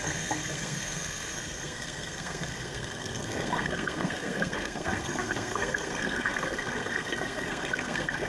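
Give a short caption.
A scuba diver breathing through a regulator underwater.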